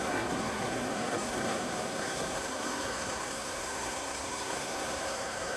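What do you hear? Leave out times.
Passenger train's engine and machinery running steadily, a dense mechanical noise with a high whine over it, heard from the train's doorway.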